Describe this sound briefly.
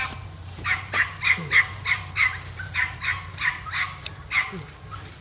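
Animal calls.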